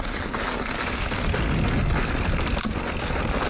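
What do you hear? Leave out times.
Mountain bike ridden over dirt and rock singletrack: rushing wind on the chest-mounted action camera's microphone mixed with tyre noise and frequent clicks and rattles from the bike.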